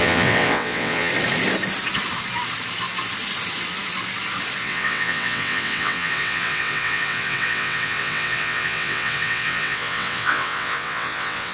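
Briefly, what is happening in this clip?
Two-stroke chainsaw revving up and down as it cuts logs.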